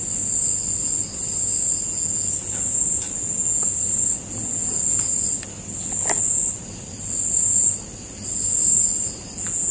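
Crickets trilling in long, high-pitched phrases broken by short pauses, with a few faint clicks as the buttons of a small action camera are pressed.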